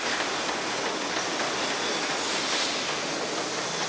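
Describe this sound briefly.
R62A subway train running into an elevated station and slowing to a stop: a steady loud rumble of the cars on the rails, with a thin high squeal from the wheels and brakes in the later part.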